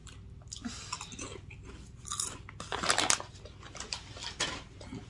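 Crunchy Lay's potato chips being bitten and chewed: irregular crisp crunches, with a few louder ones in the middle and again near the end.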